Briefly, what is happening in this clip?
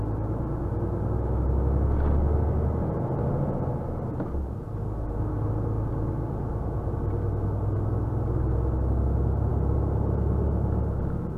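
Truck's diesel engine running, with road noise, heard from inside the cab while driving.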